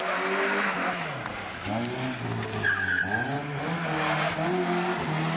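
Rally car engine driven hard: the revs fall away sharply, then climb again several times as it lifts and changes gear. A short tyre squeal comes about two and a half seconds in.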